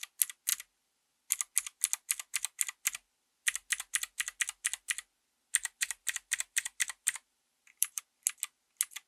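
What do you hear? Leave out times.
Mechanical keyboard with Gateron Green clicky (click-jacket) switches in an aluminium case with a brass plate: sharp clicks in short runs, thinning to scattered single key presses.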